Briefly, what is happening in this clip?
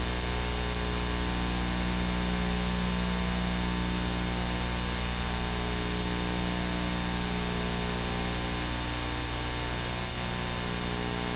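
Steady electrical mains hum with a faint hiss underneath, unchanging throughout; no other sound.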